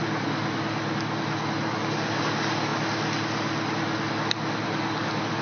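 Fast-flowing floodwater rushing steadily around a submerged car, with a low steady hum underneath and a single sharp click about four seconds in.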